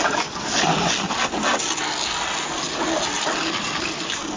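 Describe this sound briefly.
Garden hose with a spray nozzle on jet setting, water spattering steadily onto a lawn tractor's engine, its strength rising and falling as the jet moves: rinsing off degreaser.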